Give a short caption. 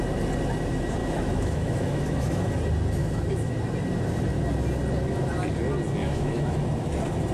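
Interior noise of a moving coach: steady diesel engine drone and road noise heard from inside the passenger cabin.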